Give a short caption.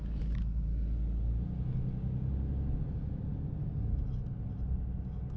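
Steady low rumble of a truck's engine and tyres heard from inside the cab while driving.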